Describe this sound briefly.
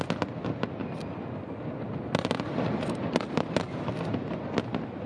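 Fireworks display.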